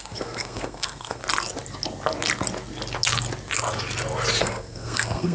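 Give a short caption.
Close-up eating sounds: chewing and biting of chicken gizzard curry and roti, with many small mouth clicks.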